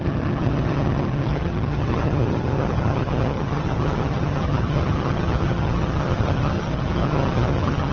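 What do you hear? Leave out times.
Motorcycle engine running on the road under heavy wind rush on a helmet-mounted microphone. The engine's pitch climbs slowly in places as the bike accelerates.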